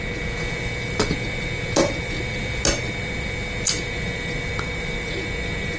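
Four sharp clicks, about a second apart, over quiet room tone.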